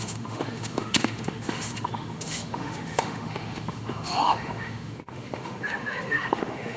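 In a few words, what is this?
tennis ball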